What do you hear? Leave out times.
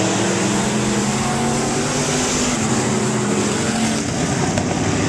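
A pack of pure stock dirt-track race cars' engines running together as they lap the oval, a loud steady drone of several overlapping engine notes.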